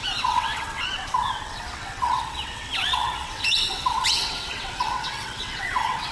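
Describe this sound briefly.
Forest birds calling.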